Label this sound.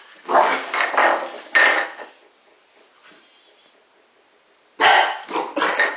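dog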